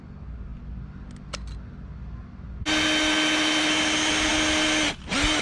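Power drill boring a screw hole into a wooden door-frame board: a steady, even motor whine at constant speed for about two seconds, starting about two and a half seconds in. It stops and is followed by a brief second burst whose pitch dips and comes back up.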